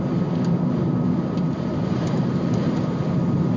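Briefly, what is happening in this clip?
Steady low rumble of a car driving, heard from inside its cabin, with a few faint ticks.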